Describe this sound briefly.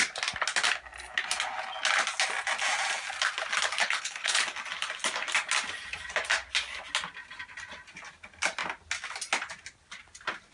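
Clear plastic toy packaging crinkling and crackling as it is handled and opened, with many sharp crackles close together.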